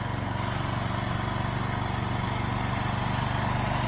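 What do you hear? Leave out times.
Small engine of a tracked crawler crop sprayer running steadily.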